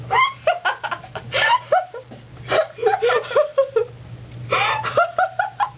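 Two girls giggling and laughing in fits, starting a moment in, over a low steady hum.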